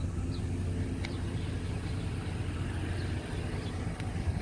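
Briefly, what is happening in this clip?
Vehicle engine idling steadily: an even, low hum that holds without rising or falling.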